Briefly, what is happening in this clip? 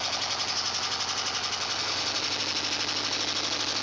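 1977 Volkswagen Westfalia's air-cooled flat-four engine idling steadily at about 1200 rpm, heard close up with a rapid, even pulsing from its exhaust.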